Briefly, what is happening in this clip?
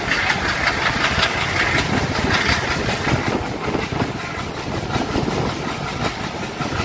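Train running, heard from a coach behind a WDM3A ALCO diesel locomotive with a 16-cylinder ALCO 251 engine.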